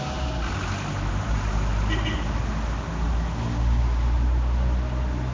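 BMW F 800 GS's 798 cc parallel-twin engine running steadily through its exhaust, its speed wavering slightly.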